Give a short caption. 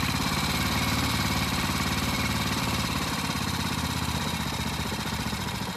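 Vintage British single-cylinder motorcycle engine running.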